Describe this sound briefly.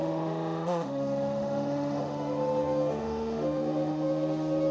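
KTM Duke 390's single-cylinder engine pulling hard under full acceleration, its pitch rising steadily.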